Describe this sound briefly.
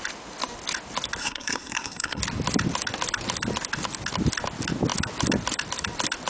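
Antique Willcox & Gibbs chain-stitch sewing machine running.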